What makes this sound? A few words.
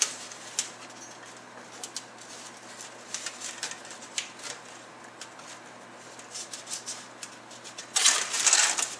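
aluminium foil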